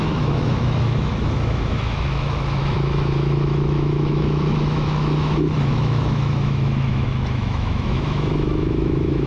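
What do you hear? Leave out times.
Honda TMX 155's single-cylinder four-stroke engine running under way through a Takasago stock-type muffler, its note rising and falling with throttle and gear changes.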